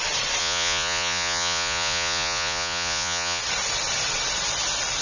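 Broth poured into a hot pot of toasted rice and beef rib, hitting the hot pan and sizzling with a loud, steady hiss of steam.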